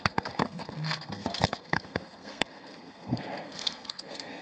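A quick, irregular run of small clicks and knocks, then softer rustling and a few more clicks: gear and handling noise from someone climbing down a rope in a timbered mine shaft.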